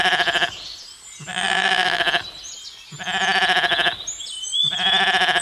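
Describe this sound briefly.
Ibex bleating.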